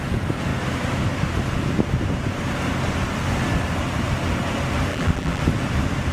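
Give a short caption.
Ultra Heavy Lift Amphibious Connector (UHAC) running on its tracks: a steady low rumble, mixed with wind buffeting the microphone.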